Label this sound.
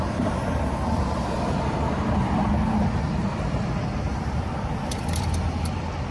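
car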